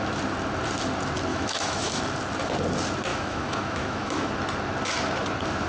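A cardboard trading-card hobby box being handled and opened, with foil card packs touched inside: a few scattered short rustles, scrapes and taps.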